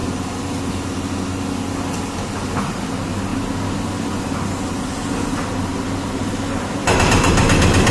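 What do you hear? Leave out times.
Tracked excavator's diesel engine running steadily with a low hum.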